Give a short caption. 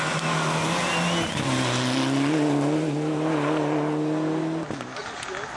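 Mitsubishi Lancer Evolution rally car's engine running hard at a steady pitch.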